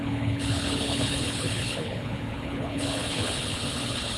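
Steady background hiss with a low, even hum. The upper part of the hiss cuts in and out about every second, and no distinct tool strikes or clicks stand out.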